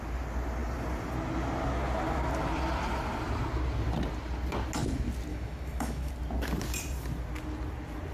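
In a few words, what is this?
van door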